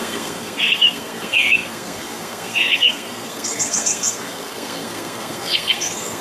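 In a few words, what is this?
bird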